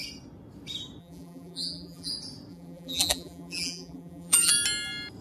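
Alexandrine parakeet giving a run of short high chirps, about six spread over several seconds, over a low steady hum. About four seconds in, a louder chime-like ringing tone sounds for most of a second.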